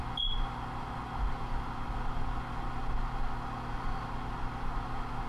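A steady low hum and rumble, with one short, high metallic ping about half a second in as multi-tool wire cutters snip a wire in an old aquarium light fixture.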